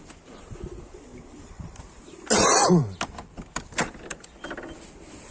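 A man coughs once, loudly and briefly, about two seconds in, followed by a few sharp clicks. Before the cough, pigeons coo faintly.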